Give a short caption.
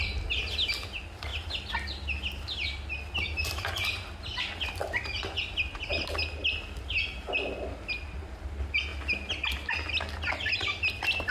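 Young chicks and ducklings peeping constantly, a dense chorus of short, high peeps. Scattered sharp clicks from beaks pecking grain in the plastic feed tray run underneath.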